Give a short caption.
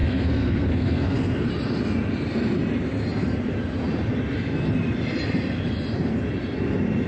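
Double-stack intermodal well cars rolling past fast: a steady rumble and rattle of steel wheels on rail.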